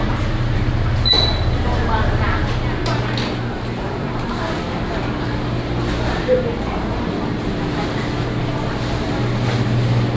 竹東中央市場, Zhudong Township - Traditional market
walking in the Traditional market, vendors peddling, Binaural recordings, Sony PCM D100+ Soundman OKM II